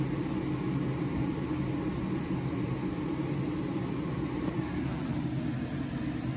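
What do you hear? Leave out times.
Chicken pieces boiling in liquid in a stainless steel frying pan, bubbling and sizzling steadily over a steady low hum.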